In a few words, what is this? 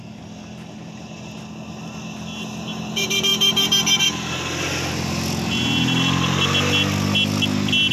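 ATV engine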